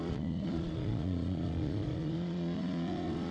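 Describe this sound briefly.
Cammed, carbureted Vortec engine in an OBS Chevy pickup accelerating through the gears of a manual transmission, heard from inside the cab.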